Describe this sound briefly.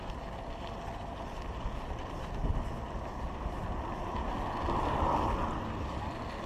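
Steady wind and road noise from riding a bicycle.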